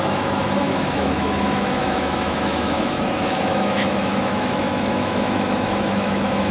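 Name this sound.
garlic peeling machine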